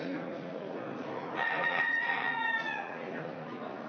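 A gamecock crowing once, starting about one and a half seconds in and lasting just over a second, its pitch dropping at the end.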